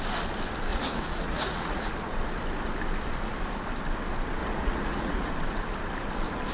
Wetlands area and elevated boardwalk, Heritage Park Trail, Smyrna, GA, USA - Next to the creek
A recording from a small observation platform overlooking Nickajack Creek. The mics were tied around a wooden support facing towards the creek. You can hear the faint sound of water as people walk the trail. A child moves in close to the recording rig, but thankfully nothing is disturbed.
[Tascam DR-100mkiii w/ Primo EM-272 omni mics]